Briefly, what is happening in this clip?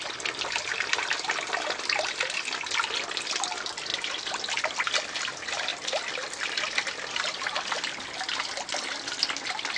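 Water in a garden fish pond trickling and splashing steadily, a continuous patter of small splashes with no let-up.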